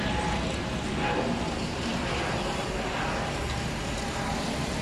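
Steady low rumble of an airplane passing overhead.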